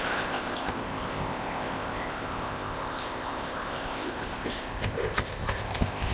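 Street traffic at a busy junction: cars, a van and a motorcycle driving past close by, heard from a bicycle. Low wind rumble on the microphone grows toward the end as the bike gets moving.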